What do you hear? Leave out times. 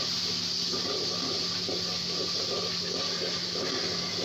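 Spice paste frying in oil in an aluminium pot, sizzling steadily, while a wooden spoon stirs and scrapes it against the pan in small irregular strokes.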